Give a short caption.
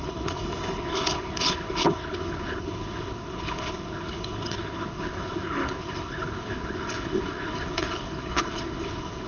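Insects buzzing, with a thin steady high whine coming and going.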